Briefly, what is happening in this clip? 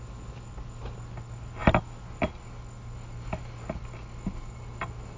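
Handling of a packed nylon tent carrying case: a scattering of short rustles and light clicks.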